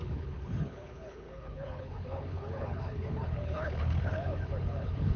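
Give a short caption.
Diesel tractor engine running hard under load, dragging a weighted disc harrow.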